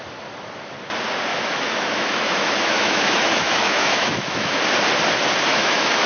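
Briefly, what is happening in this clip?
Thunderstorm squall: strong wind gusting through trees and buffeting the microphone, with heavy rain.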